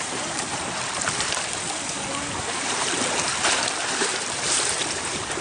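Steady wind blowing across the microphone over choppy water, with waves lapping.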